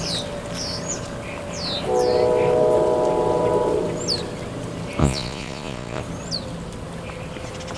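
Locomotive air horn sounding one steady multi-note chord for about two seconds, starting about two seconds in. Birds chirp in short falling notes throughout, and there is one sharp click about five seconds in.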